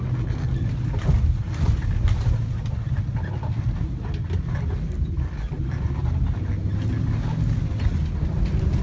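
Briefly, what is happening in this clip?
Vehicle engine running steadily, heard from inside the cabin while driving over a rough, muddy dirt track, with scattered knocks and rattles from the bumps.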